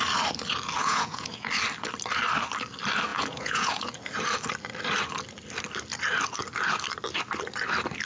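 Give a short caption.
Close-miked biting and chewing of a fresh-cream strawberry sandwich: soft bread and cream with wet, crunchy fruit bites.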